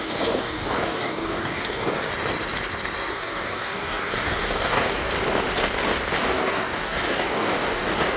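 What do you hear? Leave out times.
Wind rushing over the microphone and tyre noise while a Bluetran Lightning is ridden at top speed along a paved path.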